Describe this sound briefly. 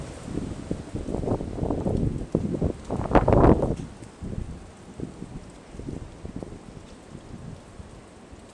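Powerful storm wind gusting and buffeting the microphone in irregular loud blasts.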